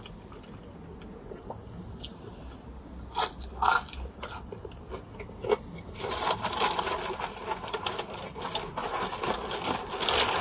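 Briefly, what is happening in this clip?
A person biting into and chewing pepperoni pizza close to the microphone.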